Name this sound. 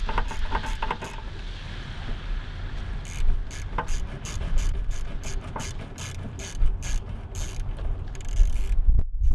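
ratchet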